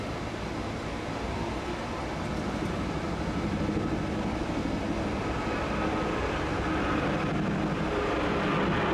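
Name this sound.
jet engine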